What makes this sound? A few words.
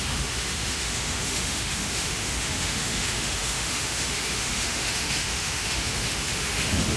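rain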